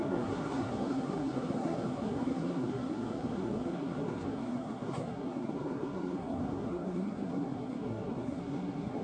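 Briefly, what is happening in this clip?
Train hauled by an electric locomotive rolling through the station: a steady rumble with a hum of several steady tones that weakens as the train draws away.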